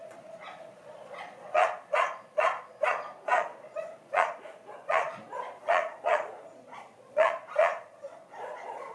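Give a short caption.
Dogs barking repeatedly in irregular runs of short, sharp barks, with brief pauses between runs.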